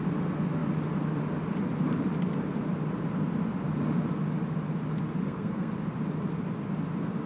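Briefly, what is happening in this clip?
Inside a rubber-tyred Montréal Métro train, a steady mechanical hum as the train slows to a stop and stands at a station platform, with a few faint clicks.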